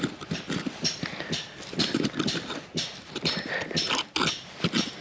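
Small three-pronged metal hand rake scraping and digging through stony soil, with a run of irregular clicks and knocks as its tines strike stones and crystals.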